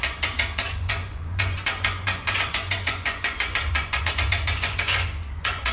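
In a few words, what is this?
ratchet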